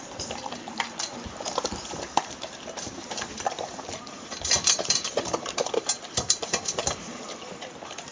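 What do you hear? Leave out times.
A Bernese mountain dog eating dry kibble from a stainless steel bowl: irregular crunching, with kibble clicking and rattling against the metal.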